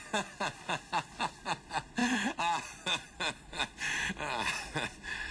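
A man laughing in a long run of short bursts, about four a second, lasting some five seconds.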